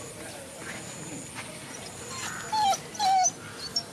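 A dog whining twice in short, high calls near the end, a moment apart, as it tries to get at something hidden under the fence edging.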